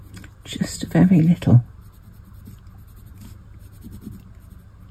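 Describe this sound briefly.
Faber-Castell watercolour pencil scratching lightly over textured linen cardstock as grey is shaded onto die-cut brickwork.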